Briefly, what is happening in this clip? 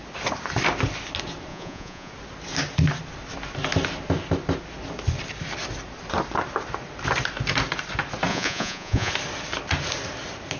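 A sheet of A4 paper being folded by hand into a paper airplane: irregular rustling and crinkling with sharp clicks as fingers press and smooth the creases flat, in spells with brief pauses.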